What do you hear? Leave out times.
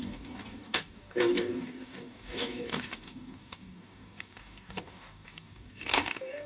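Pet leashes and harnesses being handled on a hanging display, their metal snap hooks and clips knocking together in a handful of sharp clicks.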